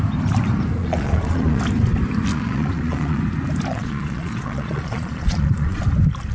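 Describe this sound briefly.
Hands sloshing and splashing in shallow muddy water while feeling for fish.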